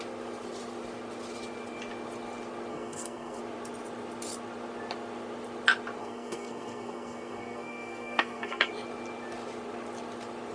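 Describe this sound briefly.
Grated cassava being stirred into a runny egg-and-milk batter in a glass bowl.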